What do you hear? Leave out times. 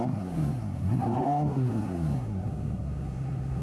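Ferrari Portofino M's twin-turbo V8, freshly started, revved in a string of throttle blips, each a rise and fall in pitch.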